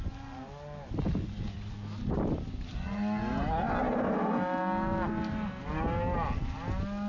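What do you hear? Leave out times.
A herd of beef cattle mooing, many calls overlapping one after another with hardly a break, several animals calling at once.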